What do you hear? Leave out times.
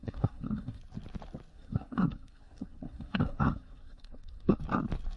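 Muffled underwater sound heard through a camera's waterproof housing.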